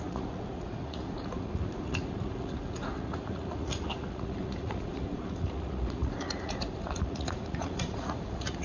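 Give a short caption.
A Maltipoo puppy eating a slice of dog cake: faint, scattered mouth clicks and smacks of nibbling and chewing, over a steady low hum.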